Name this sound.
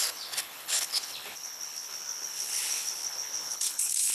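insects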